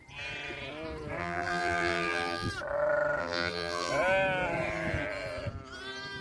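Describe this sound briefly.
A flock of Harri sheep, ewes and young lambs, bleating continuously with many overlapping calls.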